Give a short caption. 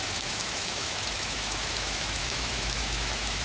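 Rain falling hard on pavement and a wet street, a steady dense hiss.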